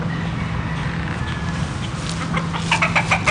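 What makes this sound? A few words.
rooster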